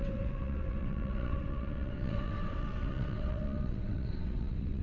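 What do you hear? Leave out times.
ABe 4/12 'Saphir' electric railcar on the move.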